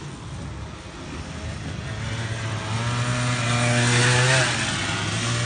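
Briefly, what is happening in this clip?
Engines of small youth dirt bikes and a Suzuki LT80 ATV revving up and down as they ride around a dirt track.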